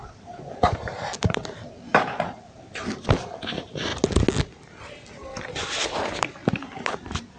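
Handling noise from a recording device being picked up and moved: irregular clicks, knocks and fabric rustling against the microphone, starting about a second in.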